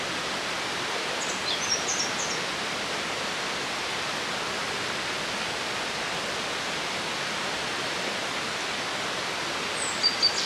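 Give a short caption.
Steady rushing water of a waterfall and the stream below it.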